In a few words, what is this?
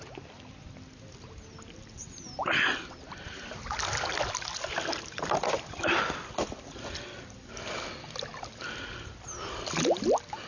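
water splashing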